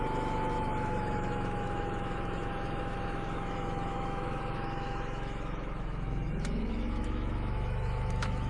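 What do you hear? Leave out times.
Genmax 9000 inverter generator running steadily under the house's load.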